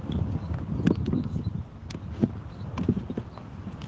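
Handling noise from a phone held against clothing: a low rumbling rub with scattered, irregular clicks and knocks.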